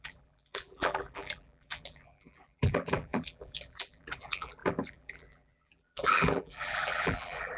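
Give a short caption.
Close-up eating sounds: wet lip-smacking, chewing and squelching clicks as fish curry and rice are eaten by hand.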